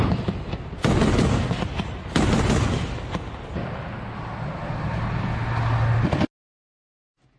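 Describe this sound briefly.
Armoured personnel carrier's turret autocannon firing.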